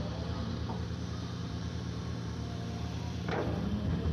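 Caterpillar 340D excavator's C9 diesel engine running with a steady drone. A sharp knock comes about three and a half seconds in, and a smaller cluster of knocks about a second later.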